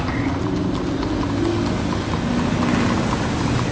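City street traffic with a bus passing close by, its engine rumbling, while a line of ridden horses clops across the road.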